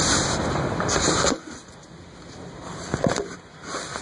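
Steady noise of rain and wind heard from indoors that cuts off abruptly with a loud click about one and a half seconds in. After that it is much quieter, with a few sharp clicks a little past three seconds in.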